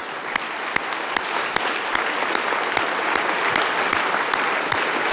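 Audience applauding, with one pair of hands close by clapping loudly and steadily at about two and a half claps a second above the general applause.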